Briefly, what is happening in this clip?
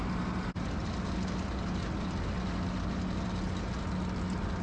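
International 1066 Turbo tractor's diesel engine running steadily, driving a Kelly Ryan silage bagger as chopped oats and peas are unloaded from a forage wagon onto its conveyor.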